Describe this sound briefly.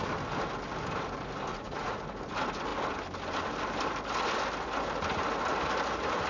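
Thunderstorm.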